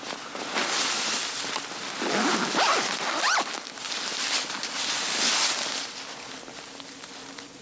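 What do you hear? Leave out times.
A zipper being pulled in several quick runs, with rustling between them.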